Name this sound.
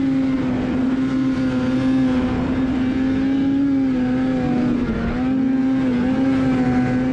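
snowmobile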